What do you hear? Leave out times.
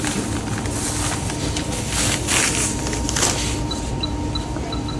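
Shop checkout-counter ambience.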